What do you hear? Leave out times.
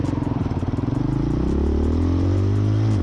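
Hawk 250 dirt bike's single-cylinder four-stroke engine accelerating hard.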